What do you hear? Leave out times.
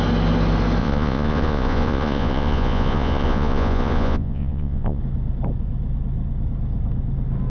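The engine of an MSRTC bus running on the road, heard from inside the driver's cabin, its pitch rising and falling as the bus speeds up and changes gear.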